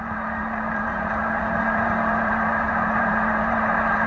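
Steady road and engine noise inside a moving car, with a steady low hum under it, fading in and growing slowly louder.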